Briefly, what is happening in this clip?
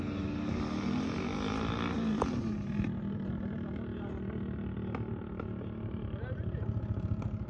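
Vehicle engines running on the road below, with pitch rising and falling as they move along, mixed with indistinct voices of people nearby.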